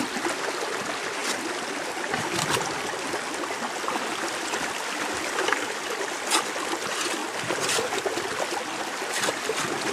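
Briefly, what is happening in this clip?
Creek water running steadily through a sluice box, with scattered sharp clicks and knocks as a shovel digs gravel and rocks into it.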